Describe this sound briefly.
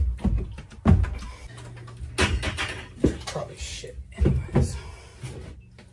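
Irregular knocks and thumps of a plastic bucket being handled, set down and lifted up against the woodwork, with rustling and clatter between them.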